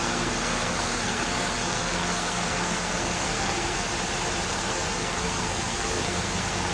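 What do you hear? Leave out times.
Steady room noise: an even hiss with a faint low hum underneath.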